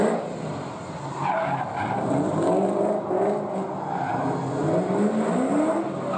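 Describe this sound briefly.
Drift car's engine revving hard, its pitch climbing and dropping again and again with the throttle, over steady tyre squeal as the car slides sideways.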